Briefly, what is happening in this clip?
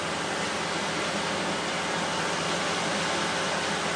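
Construction machinery engines running steadily: a constant drone with several steady tones that holds unchanged throughout.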